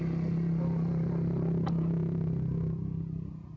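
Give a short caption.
A motor vehicle engine passing close by.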